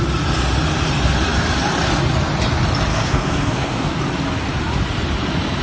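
Steady low rumble of motor-vehicle engines and road noise on a street.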